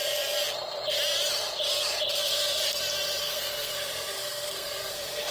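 Steady whine of a radio-controlled model wheel loader's electric drive motor as it drives over gravel.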